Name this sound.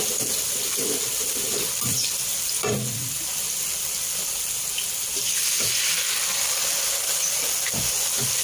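frying oil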